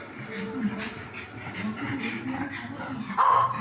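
A pug barks once, a single short, loud bark about three and a half seconds in, excited by animals on the television.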